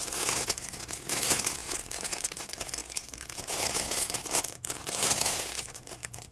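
A clear plastic bag crinkling and rustling faintly in uneven bursts as it is handled, the small packets of diamond painting drills inside shifting against each other.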